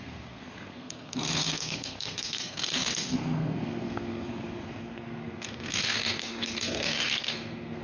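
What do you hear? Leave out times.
Chains of toy dominoes toppling on a hard tiled floor.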